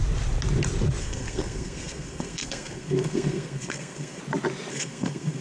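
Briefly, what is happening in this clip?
Footsteps of hiking boots on a wet, stony mountain path.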